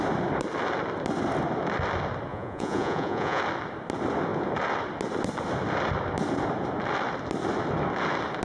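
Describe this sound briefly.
Fireworks display.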